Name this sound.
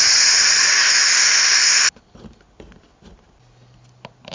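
spray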